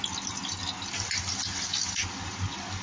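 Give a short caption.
Chopped onions frying in oil in a pan, sizzling, with a wooden spoon stirring them and tapping against the pan now and then. A low steady hum runs underneath.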